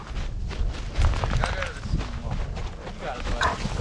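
A border collie moving over snow with a camera mounted on its harness: its footfalls and scattered knocks of the harness and mount, over a constant low rumble of handling noise on the microphone.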